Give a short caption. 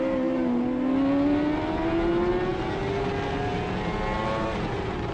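Dirt-track race car's engine at racing speed, heard from inside the cockpit: a loud, steady engine note that climbs and dips over and over as the throttle is worked through the laps.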